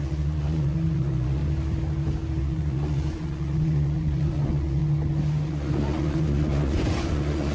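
A yacht's engine running with a steady low hum, with wind on the microphone and water noise around the hull. Near the end a gust grows louder and a few short knocks come through.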